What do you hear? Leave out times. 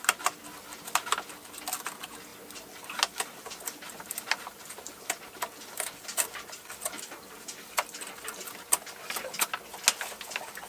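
Paper rustling and crinkling as a knife cuts a small hole through a sheet laid over an engine block.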